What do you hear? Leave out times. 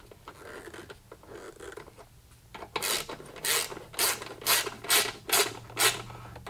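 Ratchet wrench tightening a screw. Soft handling and rubbing noises come first.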